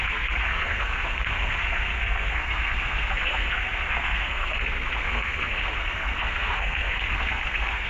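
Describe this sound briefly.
Shallow stream trickling steadily over stones.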